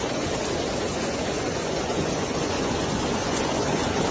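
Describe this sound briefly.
Heavy rain and fast-flowing floodwater: a steady rushing noise with no breaks.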